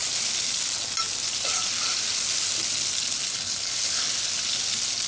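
Chicken breasts frying in butter and sherry vinegar in a cast-iron skillet, a steady sizzle. A single sharp clink comes about a second in.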